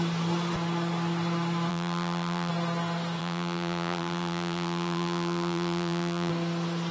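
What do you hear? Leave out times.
A few light knocks.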